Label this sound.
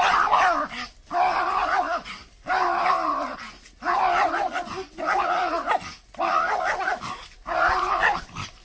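dog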